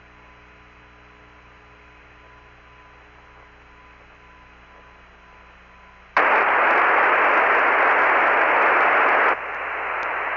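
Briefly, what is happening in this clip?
Hiss on the Apollo 16 lunar-surface radio link.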